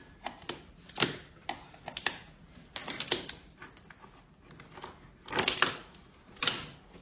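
Cardboard box being torn open by hand without a knife: irregular ripping and scraping of packing tape and cardboard, with a few louder rips spread through.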